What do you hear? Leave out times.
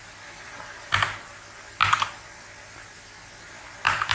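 Computer keyboard typing in short, irregular bursts.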